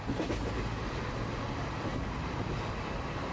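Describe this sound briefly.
Passenger train running at speed, heard from inside a coach by the window: a steady rumble of wheels on the rails.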